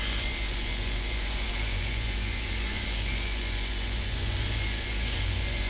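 Steady low electrical hum with a faint hiss, the background noise of an open microphone.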